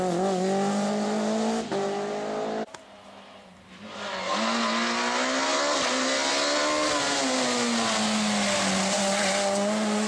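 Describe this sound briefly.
Rally cars at full racing pace, their engine notes climbing and dropping through gear changes as they pass.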